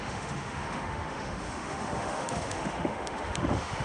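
Outdoor street noise with a steady low rumble of wind and traffic on a phone microphone, with a few short clicks and bumps from handling in the second half.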